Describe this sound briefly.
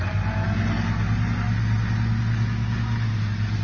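Ferrari compact tractor's diesel engine running steadily under load while driving an ORSI flail mower through tall grass.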